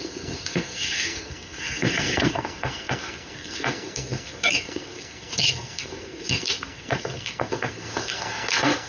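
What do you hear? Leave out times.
Close-up eating sounds: a person biting and chewing toasted bread and forkfuls of instant noodles, with a metal fork clinking and scraping on a plate.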